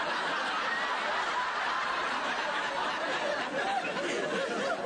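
Studio audience laughing steadily.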